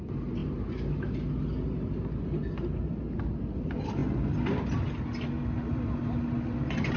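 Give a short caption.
Road traffic on the adjacent road: a heavy vehicle's engine running with a steady low rumble.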